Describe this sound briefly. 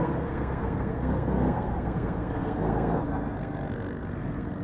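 Go-kart engine running under load around a track.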